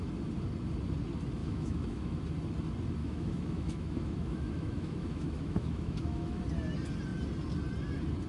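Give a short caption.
Steady low rumble of an airliner's noise around an Airbus A320 before departure.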